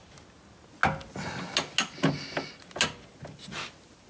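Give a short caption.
Metal parts clicking and rattling as components are handled and fitted in a snowmobile's engine bay.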